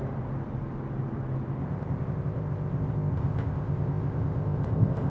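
Mazda 3's petrol engine pulling steadily in third gear through a fast bend, heard from inside the cabin as a steady low hum with road noise, growing slightly louder toward the end.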